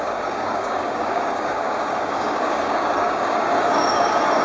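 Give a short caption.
Diesel engine of a First Great Western HST (InterCity 125) power car running steadily, growing gradually louder.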